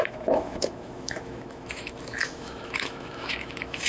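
Thin Bible pages being turned, a string of short paper rustles and crackles, the loudest about half a second in.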